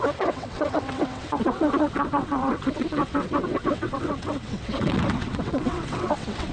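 A flock of McMurray Big Red Broiler meat chickens clucking steadily while foraging, many short calls overlapping, with a brief rush of noise about four and a half seconds in.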